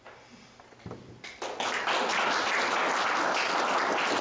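Audience applauding, starting about one and a half seconds in.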